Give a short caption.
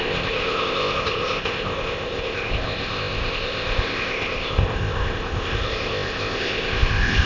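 Gilera Runner scooter's two-stroke engine, bored out with a Malossi 172 cc kit, running under way with the revs rising and falling several times.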